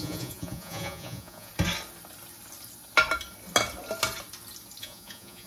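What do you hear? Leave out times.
A thin, low-pressure stream of tap water running quietly onto a frying pan in a stainless steel sink, with a few light knocks and splashes as the pan is turned under it.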